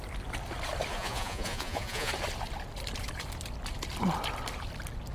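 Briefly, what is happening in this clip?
A big hooked rainbow trout thrashing at the surface by the bank: repeated splashes over a steady low rumble.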